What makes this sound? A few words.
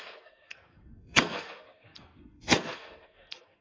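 pistol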